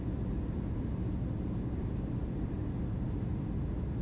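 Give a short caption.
Airbus A220 airliner cabin noise in flight: a steady rush of air and engine rumble from the Pratt & Whitney PW1500G geared turbofans.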